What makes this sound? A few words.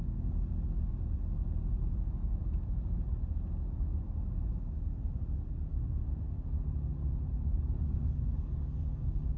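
vehicle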